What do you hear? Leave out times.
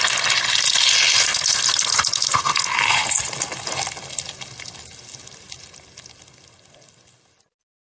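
Half a blood orange being crushed in a bare hand.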